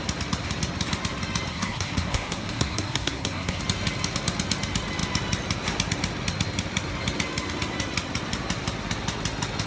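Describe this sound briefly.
Small engine on a mini rubber-tracked carrier running steadily, with a fast, even beat.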